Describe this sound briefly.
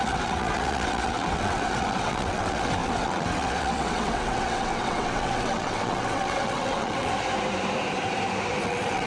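JR Yamanote Line E235 series electric train running past the platform.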